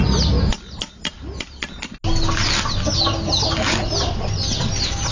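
A cleaver chopping lemongrass stalks on a wooden chopping board: a quick run of about six sharp knocks about half a second in, then a few more chops. Chickens peep and cluck in the background throughout.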